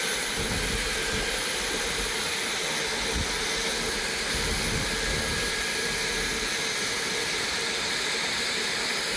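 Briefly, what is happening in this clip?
Pratt & Whitney PT6A turboprop of a Piper PA-46 JetPROP DLX running on the ground, a steady turbine sound over a low rumble.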